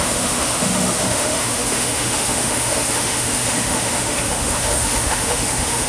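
Cement mixer truck's diesel engine idling steadily, with a steady high hiss over it.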